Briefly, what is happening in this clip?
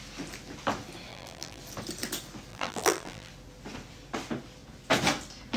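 Handling noises.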